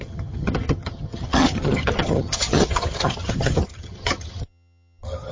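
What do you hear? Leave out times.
A two-ton box truck's engine running with a steady low rumble as it pulls in and stops.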